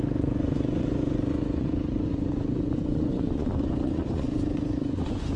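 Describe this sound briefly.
Motorcycle engine running steadily under way.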